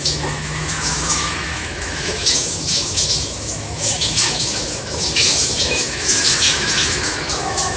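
Shower running, its spray hissing steadily with irregular splashes as water runs through wet hair to rinse out conditioner.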